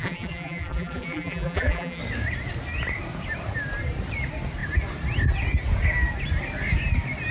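Small birds chirping in many short calls over faint rural outdoor background noise, with a few low thumps a little past halfway.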